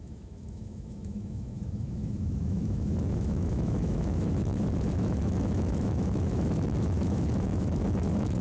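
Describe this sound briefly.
Airbus A330-300 jet engines spooling up to takeoff thrust, heard from inside the passenger cabin.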